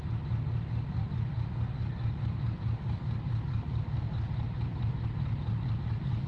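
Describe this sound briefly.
Diesel locomotive engine running with a steady low throbbing drone as the train approaches slowly.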